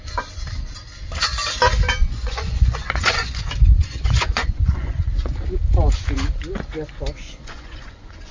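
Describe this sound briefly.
Metal tent-frame poles clinking and knocking as they are handled and fitted together, a string of short sharp clatters, over a low wind rumble on the microphone.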